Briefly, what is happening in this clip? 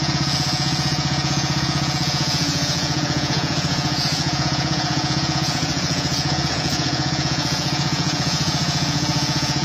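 Hightop HT10 mini excavator's engine running at a steady speed while the machine digs, with no change in pitch or level.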